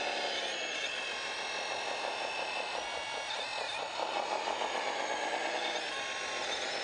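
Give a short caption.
Motor whine of a 1:14 scale RC construction model.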